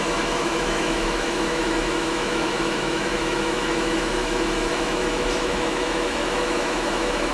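ECOVACS Deebot N8 Pro+ robot vacuum running on a hardwood floor, a steady even hum from its suction fan and brushes, with a few faint steady tones in it.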